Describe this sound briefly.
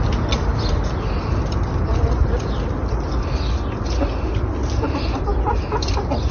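Brown hens clucking now and then as they forage, short scattered clucks over a steady low background rumble.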